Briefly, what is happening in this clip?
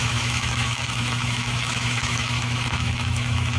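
Homemade thermite of aluminum powder, sulfur and silicon dioxide burning in a small can.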